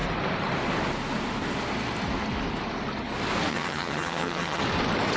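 Water rushing and splashing along a sailing yacht's hull, with wind buffeting the microphone; the rush grows louder and brighter about three seconds in.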